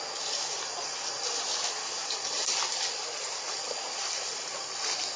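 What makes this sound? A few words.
insects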